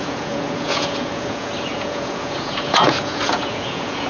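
A sharp click about three seconds in, followed by a few lighter clicks: an A/C manifold hose's quick coupler being released and pulled off the car's A/C service port. A faint click about a second in comes as the coupler is handled.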